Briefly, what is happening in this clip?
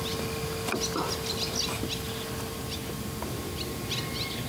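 Birds chirping faintly in the background, with a few isolated knocks early on as a steel wire rope is handled against wooden logs.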